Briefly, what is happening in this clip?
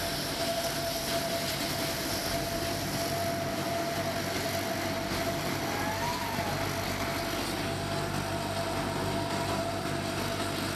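Turboprop engines of NASA's Super Guppy cargo plane running steadily as it taxis, a constant engine whine over a low drone.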